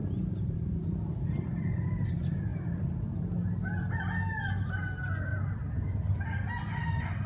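Roosters crowing: one crow about three and a half seconds in and another around six and a half seconds in, over a steady low hum.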